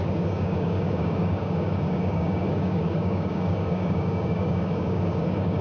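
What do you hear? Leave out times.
Embraer EMB-121 Xingu's twin PT6A turboprops heard from inside the cockpit, a loud steady drone with a deep propeller hum and a thin high turbine whine, as the aircraft rolls down the runway after landing.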